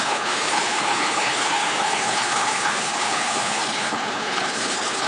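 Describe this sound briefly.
Freight trains passing close by.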